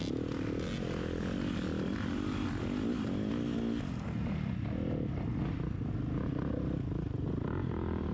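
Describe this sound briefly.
Dirt bike engine running under way, its pitch rising and falling with the throttle.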